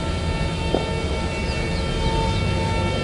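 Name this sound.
train horn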